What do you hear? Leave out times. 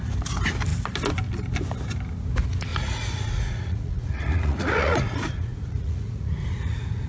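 Sharp plastic clicks and knocks as a robot vacuum's plastic charging dock is handled and set down, over a steady low hum. Short stretches of indistinct voice come in and out.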